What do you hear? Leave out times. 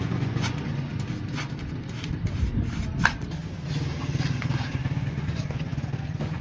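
Small steel trowel scraping and tapping wet cement mortar as it is spread over the rim of a milk-can casting furnace.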